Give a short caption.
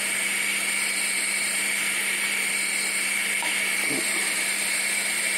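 Steady faint hiss with a low constant hum underneath, unchanging throughout.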